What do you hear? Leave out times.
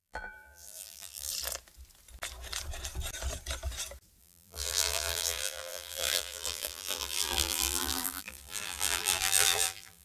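A wire whisk stirring egg-yolk custard mixture in a glass bowl, with liquid sloshing as milk is poured in and whisked through.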